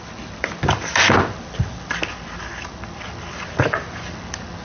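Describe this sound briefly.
A cat pawing at a plastic track-ball scratcher toy: a few short knocks and scrapes.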